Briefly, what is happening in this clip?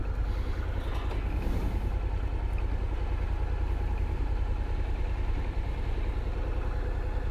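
Honda NC750X's parallel-twin engine running at low revs as the motorcycle rolls slowly: a steady, low, even pulsing.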